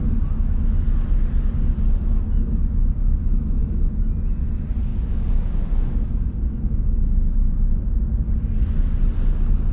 Helipad, Port de Dunkerque
Helipad, Dunkirk harbour, P&O European Seaway leaving the Charles de Gaulle lock to the left, surf, seagulls and the crane at the floating dock - MOTU traveler Mk3, Rode NT-2A.